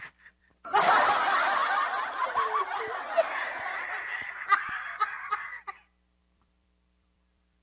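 A woman laughing hard, starting about half a second in and stopping abruptly about five and a half seconds in.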